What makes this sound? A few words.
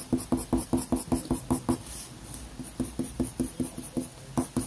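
coloured pencil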